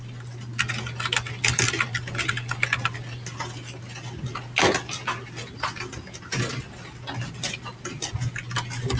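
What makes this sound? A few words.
clicks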